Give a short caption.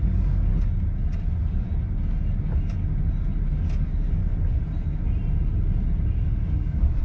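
A car driving on the road: a steady low rumble of engine and tyre noise.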